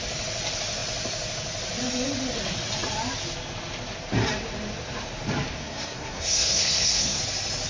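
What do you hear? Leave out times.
Compressed-air paint spray gun hissing as it lays the final clear lacquer coat on a car body.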